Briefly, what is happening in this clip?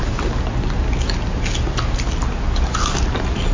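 Close-up biting and chewing of fresh strawberries: a run of scattered short wet clicks and smacks over a steady low hum.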